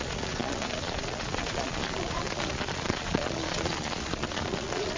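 Steady rain falling on wet ground and leaves, a constant hiss with many sharp individual drop hits.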